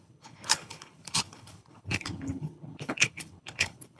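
Small locking screws being handled and fitted by gloved fingers into the back of a lathe chuck. Scattered light metal clicks, about half a dozen, with a short scrape about two seconds in.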